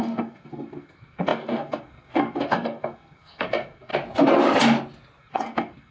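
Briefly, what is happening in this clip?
Soft, irregular knocks and handling sounds from a white flat-pack work desk being fitted together.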